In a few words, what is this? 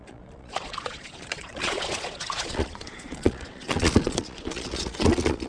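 fish handling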